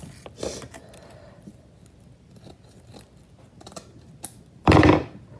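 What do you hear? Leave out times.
Irregular handling noises.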